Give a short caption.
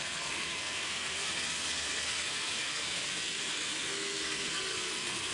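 N gauge model train, a Keihan 2200 series set, running over the layout's track: a steady hiss-like rattle of wheels on rail with a faint motor whine.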